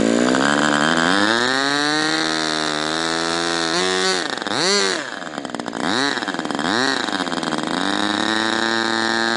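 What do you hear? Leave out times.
Super Tigre G40 Ring two-stroke model glow engine, spun by an electric starter, catches at once and runs with its propeller.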